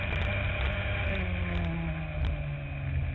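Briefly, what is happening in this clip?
Racing kart engine running hard through a lap.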